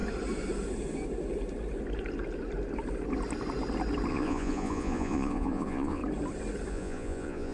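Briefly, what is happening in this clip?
Muffled underwater sound picked up by a submerged camera.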